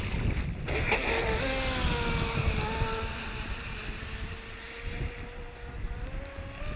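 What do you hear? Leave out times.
Electric motor of a Pursuit RC speedboat whining as the boat runs fast across the water.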